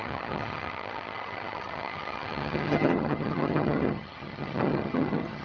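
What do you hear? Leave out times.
Boeing 777 freighter's twin jet engines at takeoff power during the takeoff roll and lift-off: a dense, uneven rushing noise with a thin steady whine over it.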